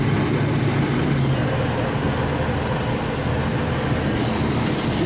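Vehicle engine and road noise heard from inside the cabin: a steady low hum.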